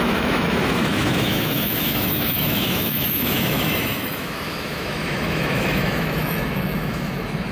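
A JR West 500 series Shinkansen passing at speed straight through a station: a rush of wheel and air noise with a high hiss, loudest about a half to two and a half seconds in, then easing off as it goes by.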